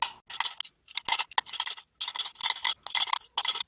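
Metal spoon scraping and ticking against the side of a glass beaker as it stirs thick cream, in short irregular strokes, about two or three a second.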